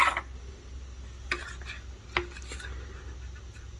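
Light handling of a metal canning-jar lid on a silicone tray: a sharp knock right at the start, then two faint taps about a second and a half and two and a half seconds in, with quiet room tone between.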